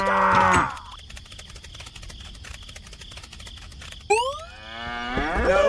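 A cow mooing: one long, low call that ends about a second in. About four seconds in comes a quick rising whistle-like glide, then another wavering call near the end.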